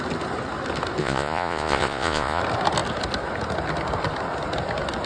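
A live-steam model locomotive and its train running past on the track, with a run of sharp clicks and ticks from the running gear and wheels over a steady hiss. The clicking is thickest about halfway through.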